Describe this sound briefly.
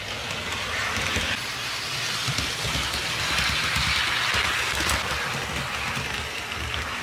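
HO scale model freight train rolling past on sectional track with plastic roadbed laid on a wooden floor.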